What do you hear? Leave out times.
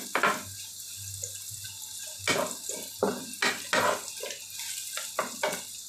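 Wooden spatula scraping and knocking against a nonstick wok, about a dozen irregular strokes, while dried shrimp, dried radish and garlic sizzle in hot oil with a steady hiss.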